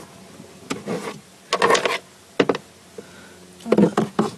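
Plastic scraping and knocking as a cabin air filter and its plastic housing cover are handled and pushed into place behind a car's glove box: several short, separate scrapes and knocks, the loudest about halfway through.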